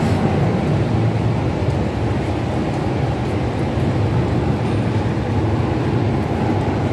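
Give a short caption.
Busy city street ambience: a steady low rumble of traffic and city noise.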